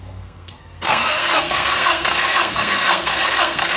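Starter motor cranking the 1983 Toyota Tercel's four-cylinder engine over for a compression test, so it turns without firing. The cranking starts suddenly about a second in and goes on with an even, rhythmic chug.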